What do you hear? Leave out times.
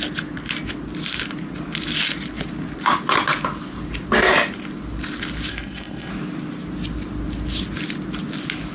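Hands squeezing, stretching and pulling apart slime, making irregular sticky crackling and tearing sounds in scattered clusters with quiet gaps between.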